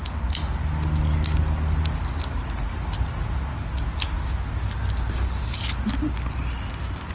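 Scattered small, sharp clicks and a soft paper rustle as fingers handle a cardstock tag, pressing foam adhesive dimensionals onto it and picking at their backing papers, over a faint low hum.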